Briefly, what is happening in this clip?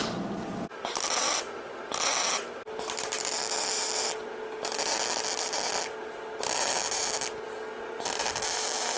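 MIG (wire-feed) welder laying a round of tack and stitch welds on a steel dash panel.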